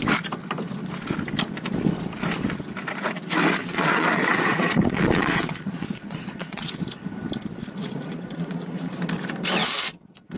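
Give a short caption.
Irregular metallic clinks, knocks and scrapes as a new driveshaft's CV joint is worked into the wheel hub of a van's front suspension.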